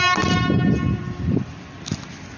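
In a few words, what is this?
train horn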